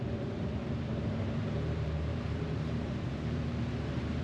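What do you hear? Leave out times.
A harbour ferry's engines run low and steady.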